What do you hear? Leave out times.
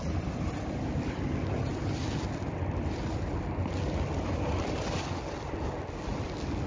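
Small inflatable boat under way: its motor running steadily, with water and wind noise on the microphone.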